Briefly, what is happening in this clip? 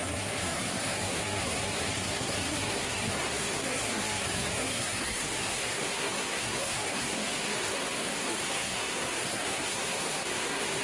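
Water rushing through a small sluice gate and over a weir in a stone-walled stream.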